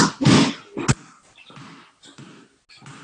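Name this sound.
breathing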